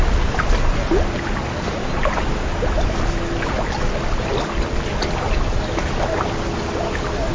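Outdoor ambience: a steady low rumble with faint short chirps and ticks scattered through it.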